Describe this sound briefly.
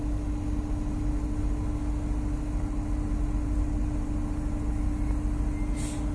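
Tugboat diesel engine running steadily, heard on board as a low, even rumble with a constant hum.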